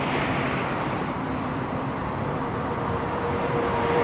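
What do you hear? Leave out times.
Steady motor-vehicle and road noise.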